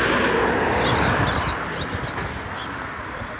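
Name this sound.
bird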